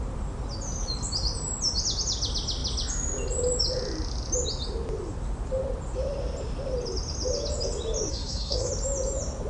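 Garden birdsong: a small songbird sings quick, high runs of falling notes in phrases, with a lower cooing call joining in from about three and a half seconds in.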